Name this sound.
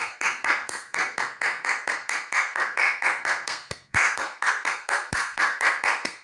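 clapping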